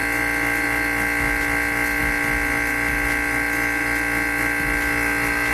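Vacuum pump running steadily as it pumps the air out of a vacuum chamber, a constant hum with a whine above it that does not change in pitch.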